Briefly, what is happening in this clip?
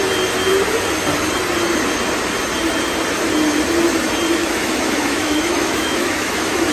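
Several robot vacuums running together: a steady vacuum hum with a motor whine that wavers up and down in pitch.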